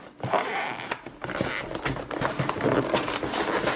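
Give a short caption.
Cardboard shipping box being handled and opened by hand: the cardboard flaps scraping, rustling and crinkling in an irregular run of small crackles.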